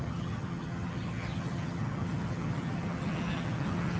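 Steady low hum under a constant background hiss.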